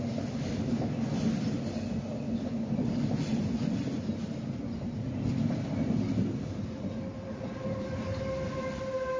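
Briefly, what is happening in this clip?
RegioJet passenger train pulling into a station and rolling past along the platform.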